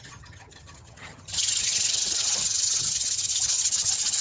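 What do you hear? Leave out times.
Rubbing and abrading the rusty steel tube legs of an office-chair base by hand.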